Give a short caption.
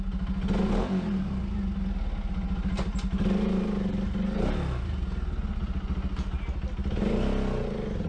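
Motorcycle engine running under way at low speed, its revs rising and falling with the throttle several times.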